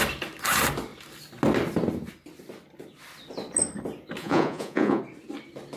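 A 12-volt cordless drill driving a screw into the wooden frame in three short bursts, then knocks and thuds as wooden parts are handled. The loudest knock comes about one and a half seconds in and two more come about four and a half seconds in.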